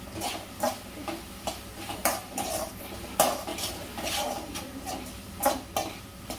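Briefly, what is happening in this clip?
Steel spoon stirring and scraping sliced onions and capsicum around a metal kadai, making irregular clinks and scrapes of metal on metal, with a few sharper knocks.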